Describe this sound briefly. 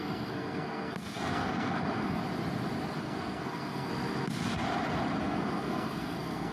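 Aerial firework shells bursting.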